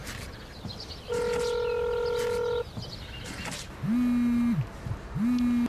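A phone call ringing out: a steady beep held for about a second and a half, then two shorter, lower tones near the end.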